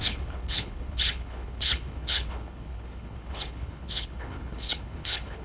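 A person chirping with pursed lips in imitation of a pet bird's call: about ten short squeaky chirps, each falling in pitch, in two quick runs with a short pause near the middle.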